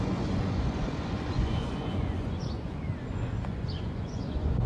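Steady outdoor ambience with a low rumble of wind on the microphone and a few faint bird chirps, and a couple of sharp clicks near the end.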